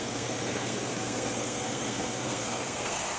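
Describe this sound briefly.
Plasma cutter cutting through the rusted steel of a car's unibody.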